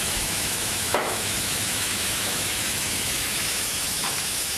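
Frying pan of fish and seafood sizzling steadily on a gas burner while the brandy flambé burns off. A single sharp knock sounds about a second in.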